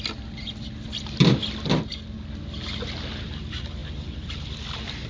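Hand ratchet clicking in short, irregular runs as a 10 mm bolt holding the intake manifold of a Yamaha 20 HP four-stroke outboard is turned out, with two sharper metal knocks about one and a half and two seconds in.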